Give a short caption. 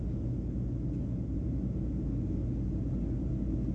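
Cabin noise of a Boeing 737 in flight: a steady low rumble of the jet engines and the air rushing past the fuselage, heard from a window seat.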